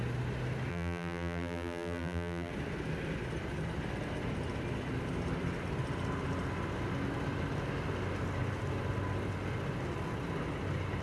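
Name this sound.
diesel locomotive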